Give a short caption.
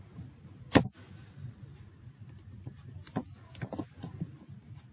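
Computer keyboard keystrokes: about seven separate, unhurried key presses.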